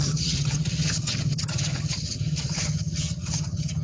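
A small engine idling steadily, a fast, even low throb that runs without a break.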